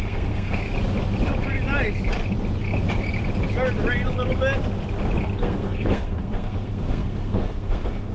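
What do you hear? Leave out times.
A motorboat's engine running steadily under way, with the rush of water and wind buffeting the microphone.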